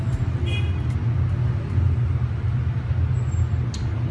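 Street traffic of motorbikes and scooters riding past, a steady low engine rumble, with a short high beep less than a second in.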